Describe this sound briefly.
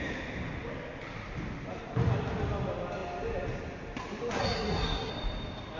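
Badminton doubles rally in a large hall.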